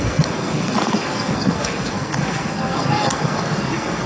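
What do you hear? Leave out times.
A small songbird giving short, repeated chirping calls over a low background murmur, with a couple of sharp clicks.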